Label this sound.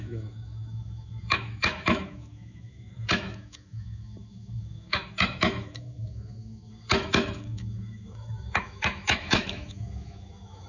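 chisel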